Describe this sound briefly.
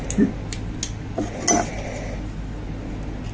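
Scattered light metallic clicks and taps of a folding multi-tool being opened and its pliers set on a steel M6 threaded rod and nut, to tighten the nut down.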